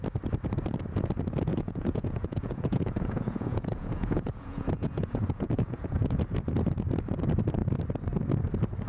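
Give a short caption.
Road and wind noise of a car cruising at highway speed, with wind buffeting the microphone in quick gusts.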